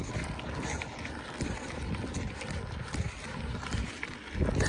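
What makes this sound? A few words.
wind noise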